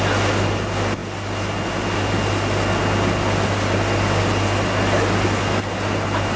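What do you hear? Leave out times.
Tour boat's engine running steadily under way, a deep constant hum over a continuous rush of wind and water noise.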